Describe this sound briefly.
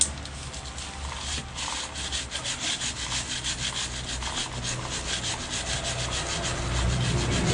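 A stiff chain brush scrubbing a KTM 890 Duke R's drive chain, wet with WD-40, in rapid repeated rasping strokes as the rear wheel turns.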